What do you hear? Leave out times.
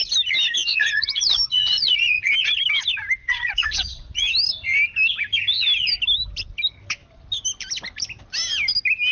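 A noisy chorus of many oriental magpie-robins singing and calling over one another, with rapid whistled notes and squawks: the agitated, territorial calling used as a lure to provoke other magpie-robins.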